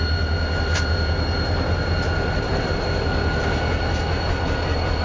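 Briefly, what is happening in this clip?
A consist of EMD SD40-2 diesel locomotives approaching and passing close, their 16-cylinder two-stroke engines making a heavy, steady low rumble. A high steady squeal runs above it, with scattered sharp clicks from the rails.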